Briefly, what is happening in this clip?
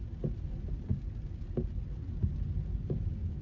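Heavy rain on a moving car: sharp drops tick irregularly over a steady low rumble and a constant hiss of rain.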